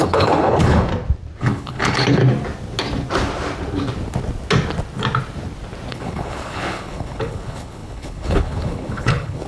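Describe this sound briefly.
Metal clinks, knocks and clunks from handling a woodturning lathe's four-jaw chuck and tools while a wooden blank's tenon is set into the chuck jaws.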